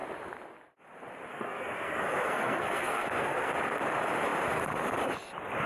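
Sea surf washing against rocks: a steady rushing wash of waves. It drops out almost completely about a second in, then swells back, with a few light clicks near the end.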